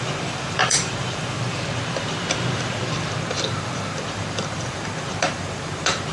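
A few small sharp clicks and taps from wire ends being pushed into the screw-terminal input connector of an amplifier circuit board: two close together about half a second in, two more near the end, over a faint steady low hum.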